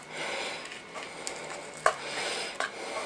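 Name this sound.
breathing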